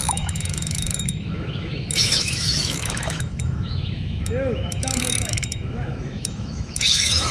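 Fishing reel being cranked in several bursts, each a rapid mechanical whir about a second long, as line is wound in.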